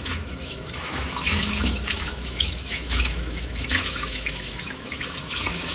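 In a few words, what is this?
water tap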